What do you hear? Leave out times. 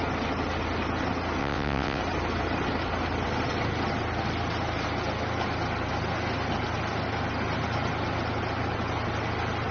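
Engine of an XYX-3 core drilling rig running steadily, driving the rig's spindle and drill rod.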